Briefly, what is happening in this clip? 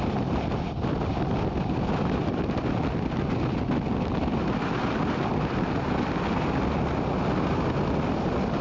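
Steady wind rush on a microphone mounted outside a fire truck, over engine and tyre noise as the truck drives at highway speed.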